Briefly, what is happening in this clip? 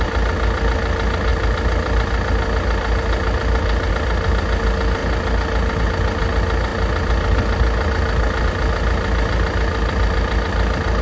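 Car engine idling steadily, with an even low throb.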